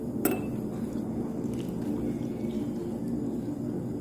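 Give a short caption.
Metal chopsticks clinking against a ceramic dish while picking at salad, with a few light taps and two sharper clinks.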